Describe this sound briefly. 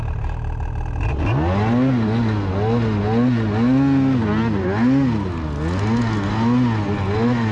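Ski-Doo Summit snowmobile's two-stroke E-TEC engine through an aftermarket GGB exhaust, loud, revving up and down over and over as it works through deep snow.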